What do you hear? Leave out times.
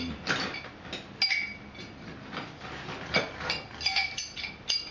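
Hand tools repeatedly clinking, tapping and scraping against metal while an old water pipe in a broken-open wall is worked on. The sound comes as irregular sharp knocks.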